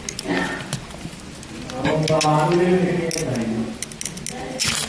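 Utility knife blade tapping and scraping at the broken rear camera lens glass of an Honor 6X, chipping the last fragments out of the lens surround: a run of sharp clicks, the loudest near the end.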